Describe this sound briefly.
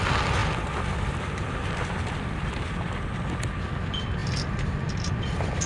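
Ford F350 Super Duty pickup with a 5.4-litre V8 gas engine running as it drives across a dirt and gravel yard. Its tyres crackle and pop over the gravel with many small clicks.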